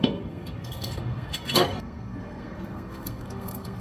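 Steel nut and washer clinking against a rusty bolt and base plate as they are handled on by hand: a sharp clink about a quarter second in, a louder one near two seconds in, then a few faint ticks.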